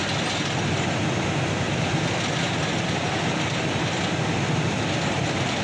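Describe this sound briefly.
Borewell drilling rig working, a steady loud mechanical noise.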